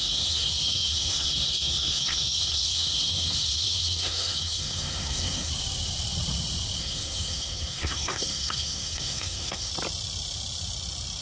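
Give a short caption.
Steady, high, droning chorus of summer insects over a low rumble, with a few faint clicks.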